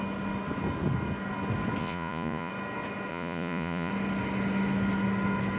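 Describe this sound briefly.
3000 class diesel railcar approaching. Its engine gives a steady low hum with a fainter whine above it, growing louder as it nears.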